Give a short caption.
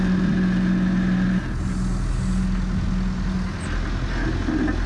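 Diesel engine of a Massey Ferguson MF50E backhoe running steadily while the rear bucket is worked.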